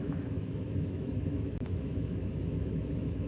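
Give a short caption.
Steady low rumble and hum of a Meitetsu 6800 series electric train standing at a platform, its on-board equipment running while the train waits.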